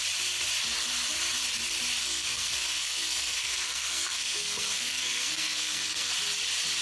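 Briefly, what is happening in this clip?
Pre-boiled pork chunks sizzling steadily as they are sautéed with garlic and onion in a ceramic-lined frying pan, stirred with a wooden spoon, with a few light knocks of the spoon against the pan.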